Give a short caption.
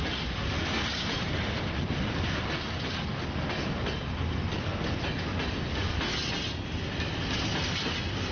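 Long train of high-sided open freight wagons rolling past close by: a steady loud rumble with wheels clicking and clattering over rail joints throughout. A faint wheel squeal rises in places.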